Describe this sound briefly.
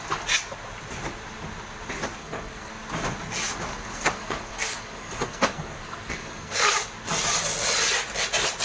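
Oil pouch packing machine running.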